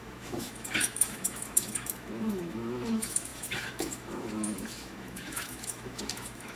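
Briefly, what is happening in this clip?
Two dogs play-fighting.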